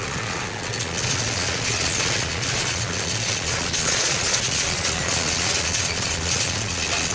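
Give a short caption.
Steady engine and road noise heard from inside a moving road vehicle's cabin at highway speed.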